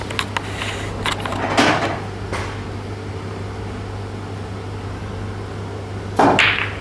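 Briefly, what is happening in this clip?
Pool shots on a pub pool table: the cue tip striking the cue ball, and balls clacking against each other and the cushions. About a dozen separate sharp knocks come irregularly.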